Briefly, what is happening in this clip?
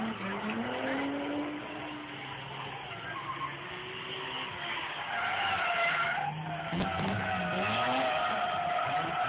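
A car drifting and spinning its tyres: the engine revs up again and again in rising sweeps while the tyres squeal and skid on the tarmac.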